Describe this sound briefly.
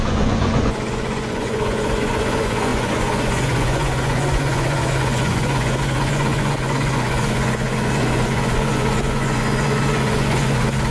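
Milking parlor machinery running: a steady mechanical drone with a low hum, which shifts abruptly in tone a few times.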